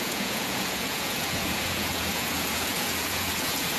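Steady hiss of rain falling during a thunderstorm. A faint low rumble swells for about two seconds in the middle.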